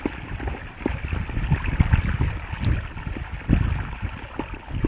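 Water sloshing and splashing in shallow water, with many irregular low thumps and knocks.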